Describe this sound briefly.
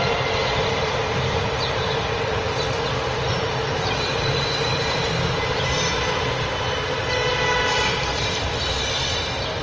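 Electric locomotive running past on the tracks.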